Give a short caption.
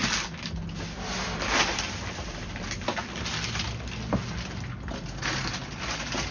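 Plastic produce bags and cardboard boxes rustling and crinkling as they are rummaged through by hand, in irregular bursts of crackling.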